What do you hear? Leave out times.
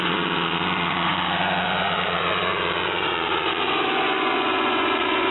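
Paramotor engine idling.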